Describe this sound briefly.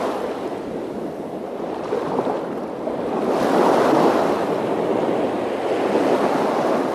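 Small waves breaking and washing up a sandy beach.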